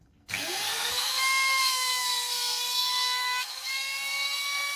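Compact trim router switched on about half a second in, its motor spinning up with a quickly rising whine to a steady high whine as it routes a pocket for a bowtie inlay in a block of wood. The pitch shifts slightly about three and a half seconds in.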